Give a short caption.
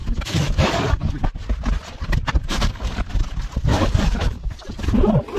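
Cardboard boxes and large metal food tins being lifted and shifted about inside a van's cargo area: irregular knocks, thuds and scrapes on the van's floor.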